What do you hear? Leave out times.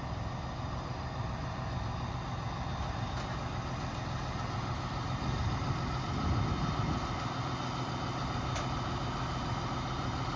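Heavy diesel engine running steadily at idle.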